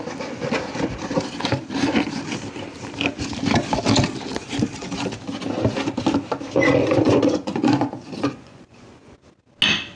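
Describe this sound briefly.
Cardboard box being opened and handled: scratchy rustling and scraping of cardboard with many small knocks as the flaps are pulled open and a nutcracker figure is drawn out.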